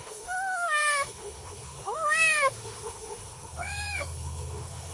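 A small kitten meowing three times, each call bending in pitch, the last one shorter.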